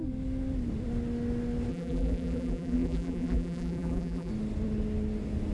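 The inline-four engine of a 2009 Honda CBR600RR, fitted with a LeoVince exhaust, running at a steady cruising speed under wind rush, heard onboard. Its pitch holds nearly level, with a brief break about half a second in.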